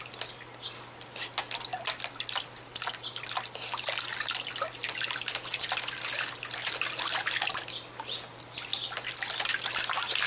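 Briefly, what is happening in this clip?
Airedale terrier puppy pawing at water in a plastic tub with its front paws.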